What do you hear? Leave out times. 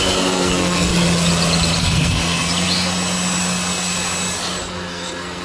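Electric motor and propeller of a Seagull GeeBee Model Z radio-controlled model plane flying past.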